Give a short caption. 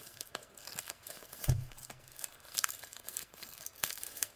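Cardboard trading-card hobby boxes being handled and moved about on a table: irregular rubbing and scraping of cardboard against cardboard, with several knocks as boxes are set down.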